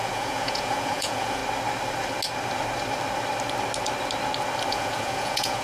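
Small sharp clicks and ticks of a gas-blowback airsoft rifle's trigger-assembly parts being handled as a pin is lined up with its hole and pushed part-way in. The clicks are scattered and irregular: the loudest about two and a half seconds in, a quick double click near the end.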